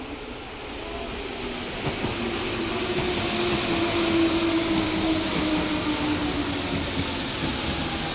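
Older-type Hanshin Jet Car electric commuter train pulling into the station. Its running rumble swells to a peak about halfway through and then eases, while a motor whine slides down in pitch as it brakes.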